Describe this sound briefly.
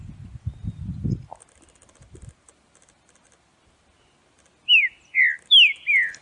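Green-winged saltator singing: three phrases of clear, downslurred whistled notes, about five notes each. Dull low thumps sound beneath and between the later phrases.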